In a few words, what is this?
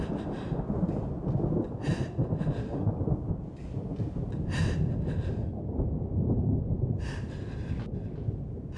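rumble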